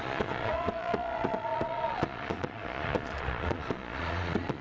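Fireworks going off in rapid succession: many sharp bangs and crackles at irregular intervals over a low rumble, with a few long whistling tones that bend in pitch in the first half.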